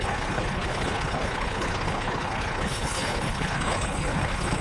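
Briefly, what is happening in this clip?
Fire engines creep past with their diesel engines rumbling, along with several long high-pitched brake squeals and a few short hisses of air brakes.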